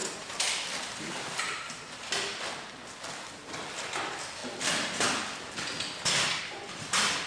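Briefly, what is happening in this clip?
Props being handled at a folding table: a cloth tablecloth and paper or fabric flapped and rustled, with knocks and thuds on the tabletop. About a dozen short, sharp bursts come at an uneven pace.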